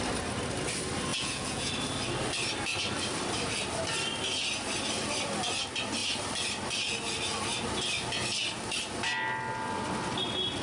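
Egg, rice and vegetables sizzling in a hot wok, stirred with a spatula that scrapes and clatters against the pan.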